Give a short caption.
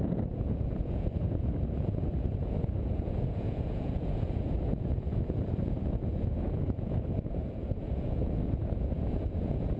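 Wind rushing over the camera microphone during paraglider flight, a steady low buffeting rumble.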